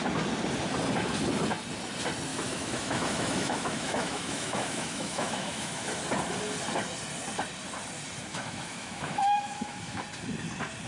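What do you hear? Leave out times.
GWR 5101 class 2-6-2T tank engine No. 4110 hauling a short goods train of wagons past, with steam hissing and the wheels clicking and clanking over the rail joints in a continuous rattling rumble.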